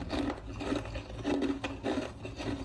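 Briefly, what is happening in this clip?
Frozen cola ice discs being bitten and chewed: a long run of crisp crunches, one bite after another.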